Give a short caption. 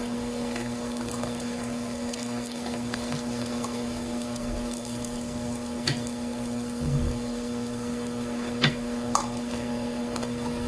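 Oil sizzling faintly in a stainless pan as breaded sweet potato fries deep-fry, under a steady electrical hum. A few light clicks of metal tongs against the pan are scattered through.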